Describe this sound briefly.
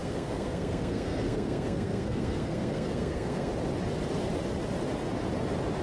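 Ocean waves breaking in surf.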